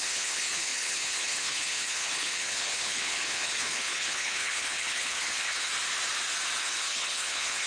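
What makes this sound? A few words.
steam locomotive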